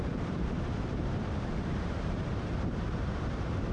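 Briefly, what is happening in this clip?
Steady wind rush on the microphone of a moving motorcycle, with the motorcycle's engine running underneath.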